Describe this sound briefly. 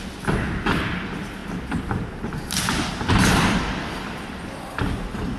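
Irregular thuds and slaps from a boxing bout.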